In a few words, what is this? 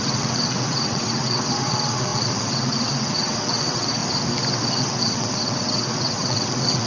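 insects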